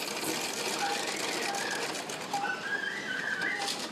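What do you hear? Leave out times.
Coins clattering and jingling in a supermarket self-checkout machine during cash payment.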